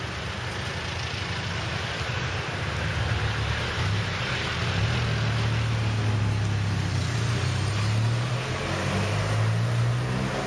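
Road traffic on a busy street, with a motor vehicle's engine running close by: its low hum grows louder about three and a half seconds in and stays strong until near the end.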